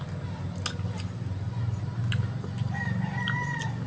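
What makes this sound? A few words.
rooster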